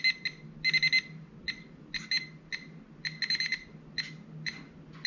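Nokta Makro Pulsedive underwater metal detector, fitted with its large coil, giving short high-pitched beeps in uneven clusters as it passes over a small metal target lying on its side. The broken, stuttering response is the sign of a weak signal: the detector is "not so confident on its side" but is picking the target up.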